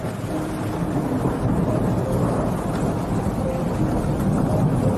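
Thunderstorm: rain falling steadily, with a low rolling rumble of thunder that swells a little and holds underneath it.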